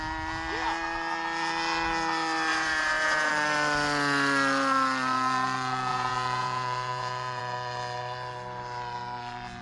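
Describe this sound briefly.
Radio-controlled model T-28 Trojan flying passes, its engine and propeller giving a steady pitched note.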